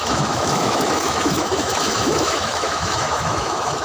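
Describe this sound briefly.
Shallow seawater washing and lapping around shore rocks and a concrete piling.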